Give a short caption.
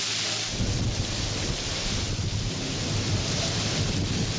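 Heavy rain hissing down in a thunderstorm.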